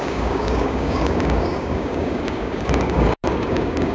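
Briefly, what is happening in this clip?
An electric train running through an enclosed station: a steady rumble and rush.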